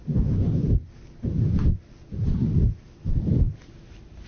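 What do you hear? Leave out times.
A soft cloth rubbed and wiped over the microphone, giving about eleven muffled swishing strokes.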